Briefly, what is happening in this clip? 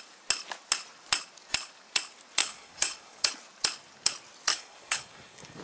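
A hammer driving a stake into the ground.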